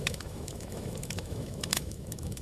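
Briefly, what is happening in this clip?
Wood fire crackling: a steady low flame noise with frequent sharp snaps and pops.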